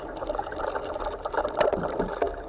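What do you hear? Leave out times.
Bicycle riding over a bumpy dirt trail: tyre rumble with the rattle and sharp knocks of the handlebar-mounted camera jolting over bumps.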